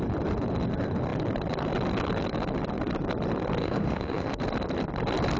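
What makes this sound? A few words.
wind noise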